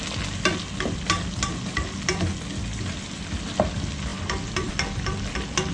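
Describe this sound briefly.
Chopped vegetables and green chilies sizzling steadily as they fry in oil in a pot, with a spatula scraping and clicking against the pot again and again as they are stirred.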